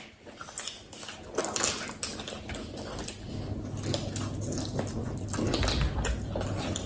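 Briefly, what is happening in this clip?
Several people biting and chewing crispy breaded fried chicken, faint.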